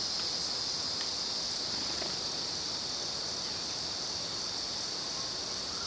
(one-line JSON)
{"title": "Serinha - Small wood in the Brazilian countryside, insects and birds", "date": "2018-03-10 16:00:00", "description": "Close to the small village of Serinha, during the day, some insects, a few birds, the river far away in background and sometimes light voices (far away).\nRecorded with a MS Schoeps in a CINELA Windscreen\nSound Ref: BR-180310T03\nGPS: -22.388273, -44.552840", "latitude": "-22.39", "longitude": "-44.55", "altitude": "843", "timezone": "America/Sao_Paulo"}